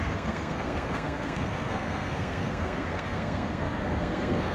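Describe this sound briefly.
Small sea waves washing against a rocky shore, with wind buffeting the microphone: a steady rushing noise without break.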